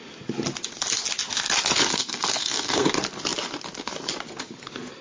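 Plastic wrapper of a 2012 Topps Archives baseball card pack crinkling and tearing as it is opened: a run of crackles, thickest about one and a half seconds in, that fades out by the last second.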